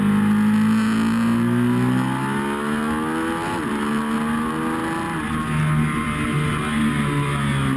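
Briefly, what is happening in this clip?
Ducati 1199 Panigale's 1198 cc Superquadro L-twin engine at racing speed, heard from the bike's own onboard camera: the pitch climbs under hard acceleration and falls under braking several times.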